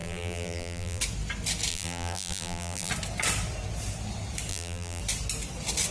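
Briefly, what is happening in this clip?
Scattered light clicks and taps of kitchen handling, irregular and without a rhythm.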